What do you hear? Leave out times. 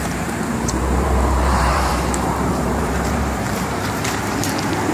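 Road traffic passing, swelling and fading.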